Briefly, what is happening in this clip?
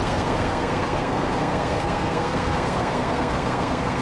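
Steady engine and road noise inside the cab of a step-van food truck driving at highway speed.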